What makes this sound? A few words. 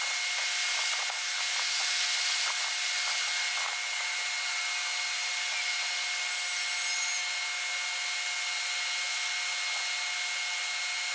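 ambient noise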